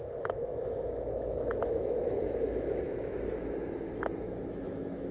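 Footsteps through wet grass and mud with gear and brush rustling against a helmet-mounted camera, a steady noisy shuffle with a few short sharp clicks, one of them at about four seconds in.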